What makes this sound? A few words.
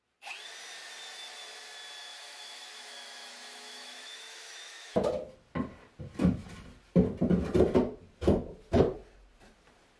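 wood sanding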